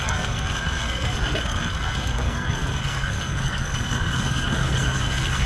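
Spinning reel being cranked steadily to reel in a hooked fish, over a continuous low rumble.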